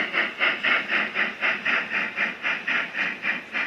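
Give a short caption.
Gauge 1 (1:32 scale) model steam locomotive running past with an even, rhythmic chuffing exhaust and a hiss.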